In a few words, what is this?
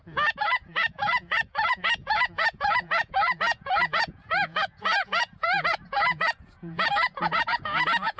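goose call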